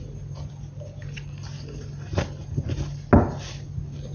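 Tarot cards being handled over a cloth-covered table: a few soft taps and rustles, then one sharp tap a little over three seconds in.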